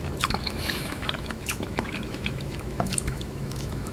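A person chewing soft agar-agar jelly made from banana milk, close to the microphone: scattered wet mouth clicks and smacks.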